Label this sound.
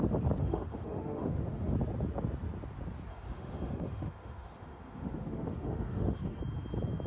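wind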